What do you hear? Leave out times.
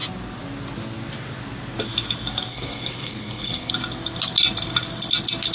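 Garlic and chili crackling quietly in olive oil in an aluminium frying pan, with scattered small pops and ticks.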